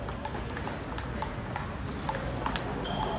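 Table tennis balls clicking off bats and tables at irregular intervals, sharp light ticks from games in play around the hall. A brief squeak comes near the end.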